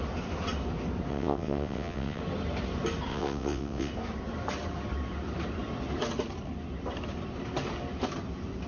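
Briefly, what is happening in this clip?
Fence-post pointing machine running with a steady low rumble, with repeated knocks and clatter as round wooden posts are handled and fed into it and cut to a point.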